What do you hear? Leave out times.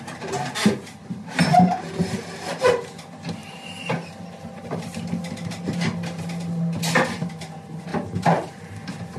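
Sponge and cloth wiping a glass-top gas hob and its tiled backsplash, with scattered knocks and clicks as things are moved about.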